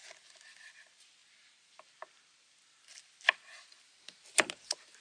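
Kitchen knife cutting through pineapple on a wooden chopping board: a handful of sharp knocks as the blade meets the board, the two loudest in the second half.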